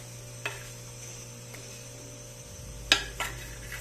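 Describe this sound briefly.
Kitchen knife cutting through soft bread dough and knocking against a stone countertop: a few faint clicks.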